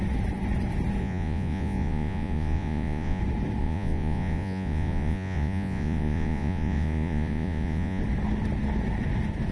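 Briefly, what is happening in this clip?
JR West 221 series electric train running at a steady speed, heard from inside the passenger car: a continuous rumble of wheels on rail with a steady hum that holds its pitch.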